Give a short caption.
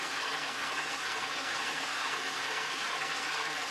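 Power Wheels ride-on toy car's electric motors and plastic gearboxes whirring steadily at full power as its wheels spin in place in a burnout.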